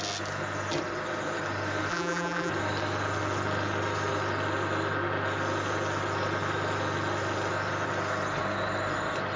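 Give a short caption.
Twin-shaft shredder running empty.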